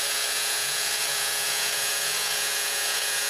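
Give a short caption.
Electric animal hair clippers running steadily, the blade working through a hard, dried mat of rabbit fur.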